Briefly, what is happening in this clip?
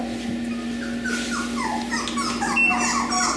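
Beagle puppies whimpering.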